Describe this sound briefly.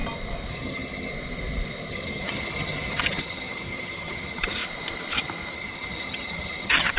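Crickets trilling steadily in the dark, with sharp clinks of stainless steel camp cups and a pot being handled and set down on a wooden deck.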